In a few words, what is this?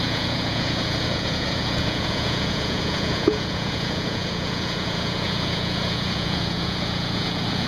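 rushing water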